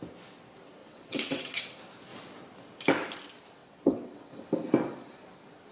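Wooden pieces, a hardwood sanding block and a mahogany board, handled and set down on a wooden tabletop: a few sharp wooden knocks and clunks, with two short noisy handling bursts between them.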